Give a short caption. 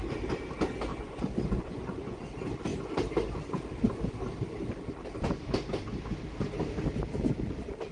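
Passenger train coach running along the track, heard from inside at the window: a steady rumble with irregular clickety-clack of the wheels over rail joints.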